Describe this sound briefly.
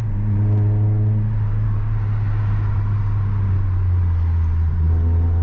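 Honda Civic Type R (FN2) 2.0-litre four-cylinder engine heard from inside the cabin while driving, with tyre and road noise.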